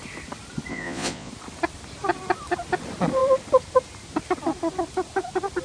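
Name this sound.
chicken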